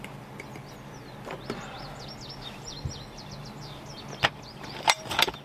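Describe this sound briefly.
Handling of a jackhammer and its hard plastic carry case after a bit change: a few scattered sharp clicks and knocks.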